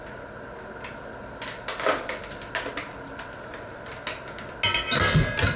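Stainless steel pots and utensils clinking and knocking as they are handled, a few separate clinks first and then a louder burst of clattering with a brief metallic ring about five seconds in.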